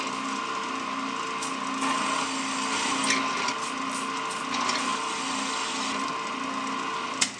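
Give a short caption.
Drill press running, its bit cutting through a galvanized steel water pipe with a steady hum and a gritty cutting noise. The bit grabs at points and throws off sharp curled spirals of steel.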